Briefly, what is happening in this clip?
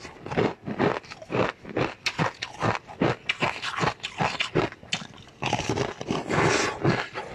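Close-miked biting and chewing of a soft, translucent purple jelly: a dense run of wet clicks, squelches and small crunches that continues without a break.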